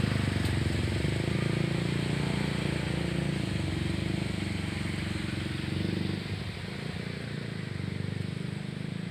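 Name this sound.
engine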